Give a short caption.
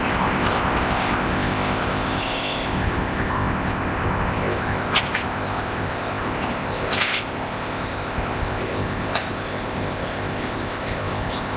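Steady city traffic noise, an even rumble that does not let up.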